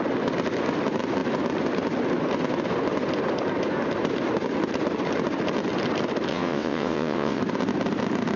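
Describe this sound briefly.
Professional fireworks display, with fountains and aerial shells going off in a dense, unbroken barrage of crackling and bangs.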